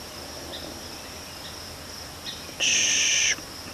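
Insects droning steadily at a high pitch. A little under three seconds in, a short hissing burst of under a second, louder than the drone, starts and stops abruptly.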